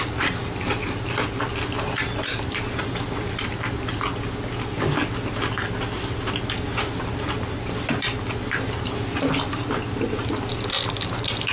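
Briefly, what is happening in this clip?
Close-miked chewing of fried chicken: irregular wet mouth smacks and clicks, a few of them sharper and louder.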